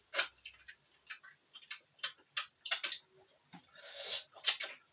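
Eating by hand from stainless steel plates: irregular short clicks and smacks of fingers, plate and mouth, with one longer noisy sound a little after four seconds in.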